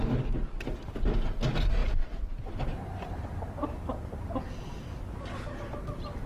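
Firewood knocking and clattering as pieces are pushed into a small sheet-metal stove for a few seconds. Then chickens cluck nearby in short, repeated pitched calls.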